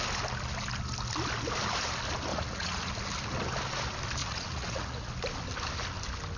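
River water lapping and splashing right at a microphone just above the surface, with small irregular splashes over a steady low rumble of wind.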